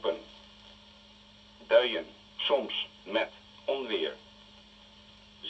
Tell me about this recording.
listening to the wheather forecast of the netherlands coastguard at 19 p.m. the city, the country & me: june 28, 2011